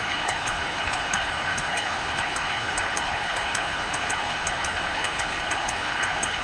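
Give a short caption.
Steady machine hum made of several steady tones, with a fast, regular ticking running through it.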